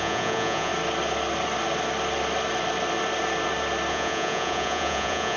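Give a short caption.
Steady background hiss with a low hum and a few faint steady tones, unchanging throughout.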